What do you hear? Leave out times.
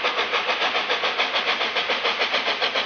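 LNER A4 Pacific steam locomotive No. 60009 working a train, its three-cylinder exhaust making a rapid, even beat that goes on unbroken as it draws near.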